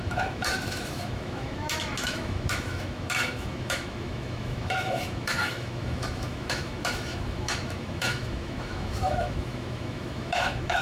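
Cooking utensil clinking and scraping against a bowl and baking pan as cornbread batter is scraped in. The sharp, ringing clinks come irregularly, about one a second, with a quick cluster near the end.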